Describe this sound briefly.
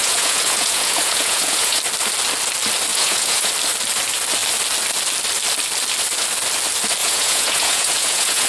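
Light summer rain falling steadily: a dense, even hiss of drops with a few sharper individual drop hits standing out here and there.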